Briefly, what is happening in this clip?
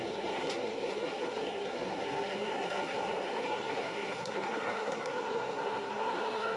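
Cross RC BC8 8x8 RC truck's electric drivetrain whining steadily as it crawls over rough ground under load from a towed trailer.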